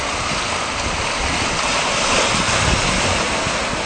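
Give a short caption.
Small waves washing onto a rocky shore.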